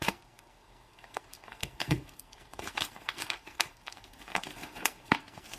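Aluminium foil ration pouch being torn open and crinkled by hand: a run of sharp, irregular crackles and rips.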